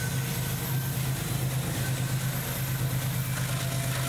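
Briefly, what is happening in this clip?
Diesel freight locomotive engines running with a steady low drone.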